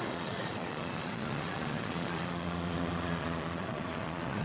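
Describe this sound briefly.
Road traffic.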